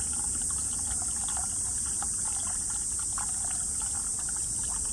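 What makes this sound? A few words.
water trickle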